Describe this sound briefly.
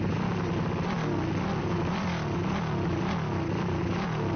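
Freshly assembled big-bore (300cc-plus) XRM 125-based single-cylinder four-stroke motorcycle engine running through a temporary upright muffler.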